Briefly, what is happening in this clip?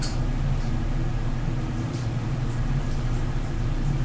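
Steady low hum with a buzzing tone, with a few faint ticks over it.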